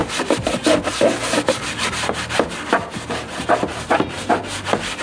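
Hand scrubbing of a wet, soapy plastic kayak deck, in quick back-and-forth rubbing strokes about two to three a second, washing off surface stains.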